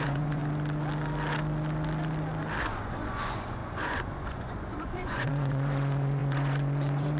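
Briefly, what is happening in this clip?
Car engine heard from on board while driving, its note rising slowly as the car gathers speed.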